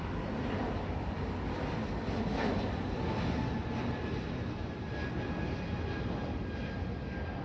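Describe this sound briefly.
Jet engines of a Boeing 777 climbing out at takeoff power: a loud, steady rush of jet noise with faint whining tones.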